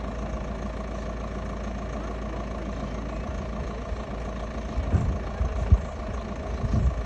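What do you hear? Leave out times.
A folding-hardtop convertible idling steadily while its retractable hard roof folds back into the boot.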